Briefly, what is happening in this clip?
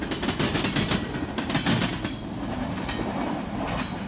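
Freight cars rolling past at close range: steady rumble of steel wheels on rail with repeated clacks as the wheelsets cross rail joints.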